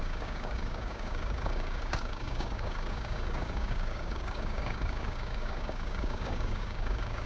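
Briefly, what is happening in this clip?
SsangYong Actyon Sports 4x4 ute driving slowly over a stony riverbed: steady low engine rumble and tyre noise on the gravel, with a few sharp knocks.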